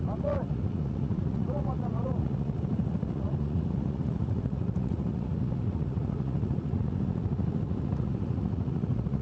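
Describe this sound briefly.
Motorcycle engines idling in a stopped pack of sport bikes: a steady, loud low rumble.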